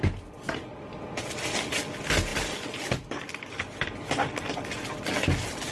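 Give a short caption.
Rustling and clattering of packaging and stock being handled, with scattered knocks and clicks throughout.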